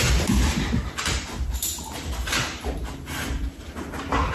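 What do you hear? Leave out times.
A border collie moving about and sniffing along kitchen cabinets, with many light ticks and clicks throughout, like claws on a hard floor.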